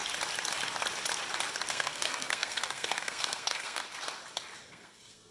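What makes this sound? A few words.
applause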